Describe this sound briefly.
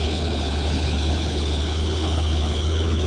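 Heavy diesel truck engines (Hino and Mitsubishi Fuso) pulling under load up a grade as a line of trucks passes close by, a steady low drone with road noise.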